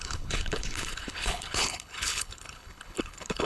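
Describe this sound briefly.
Thin plastic wrapper of an individually wrapped sanitary pad crinkling as it is peeled open from the back and unfolded. The crackles are irregular.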